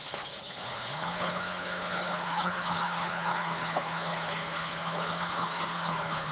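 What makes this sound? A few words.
motor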